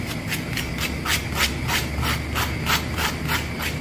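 Metal fork tines scraping repeatedly along the crisp fried wrapper of a spring roll, a dry crackly rasp at about three strokes a second. The sound shows how crispy the freshly fried shell is.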